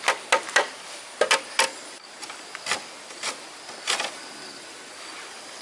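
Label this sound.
knocking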